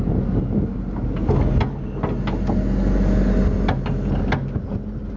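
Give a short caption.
Tracked excavator's diesel engine running steadily while digging, its tone shifting now and then.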